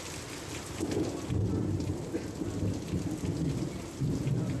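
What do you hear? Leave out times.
Heavy rain falling steadily.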